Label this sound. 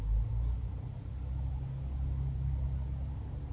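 rumble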